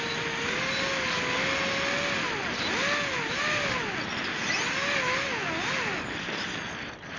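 Brushless electric motor and three-blade propeller of an RC plane, heard from its onboard camera over wind rush, the pitch swinging up and down as the throttle is worked. The motor dies away near the end, and a single sharp bump follows as the plane touches down on the grass.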